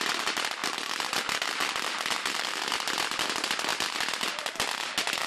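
Fireworks crackling: a loud, dense, rapid string of small sharp bangs without a break.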